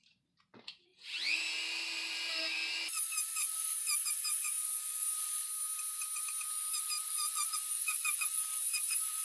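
A Dremel rotary tool is clicked on about half a second in and spins up in pitch to a steady whine. About two and a half seconds in, the sound changes abruptly as its rough-grit sanding head grinds down the glued seams of EVA foam: a high steady whine with rapid squeaky chatter.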